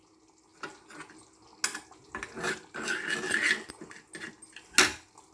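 Steel spoon stirring garlic-ginger paste into hot ghee in a small non-stick frying pan, with two sharp clinks of the spoon against the pan, about one and a half seconds in and louder near the end. A rough, rasping sound runs between them.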